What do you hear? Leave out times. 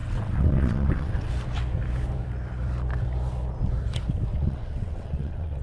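Steady low rumble of wind buffeting the microphone, with a few light clicks as a baitcasting rod and reel are worked.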